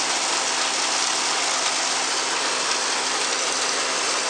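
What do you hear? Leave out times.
Meyer forage wagon unloading chopped corn silage into a running silage blower. The machinery makes a steady whir with a low engine hum beneath, and the falling silage adds a constant hiss.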